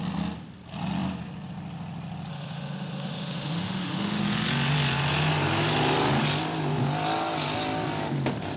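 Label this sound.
buggy engine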